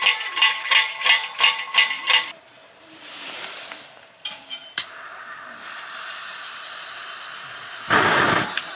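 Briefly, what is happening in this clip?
A compact camping heater being pumped and lit.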